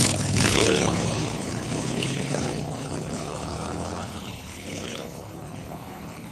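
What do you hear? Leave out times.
Car engine revving hard, its pitch rising and falling.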